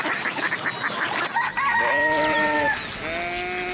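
Farmyard chickens: a run of quick, faint clucks, then a rooster crowing in drawn-out calls from about halfway through.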